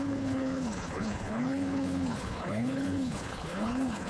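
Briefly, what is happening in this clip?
Snowmobile engine revving hard while riding through deep powder, the throttle worked on and off so the pitch keeps dipping and climbing back, up to about 7900 rpm.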